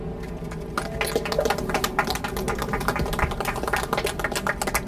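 A small crowd of wedding guests applauding, the clapping starting about a second in and continuing as many quick, separate claps.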